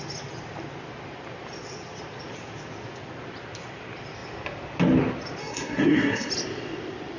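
A man drinking from a can, quiet at first. A little past halfway there is a sudden loud knock, and about a second later a short voiced "mm" as he tastes the drink.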